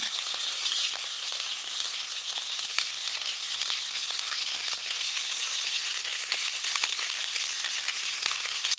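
Flour-dusted chicken breast pieces frying in sunflower oil in a frying pan: a loud, dense sizzle full of small crackling pops, which cuts off suddenly near the end.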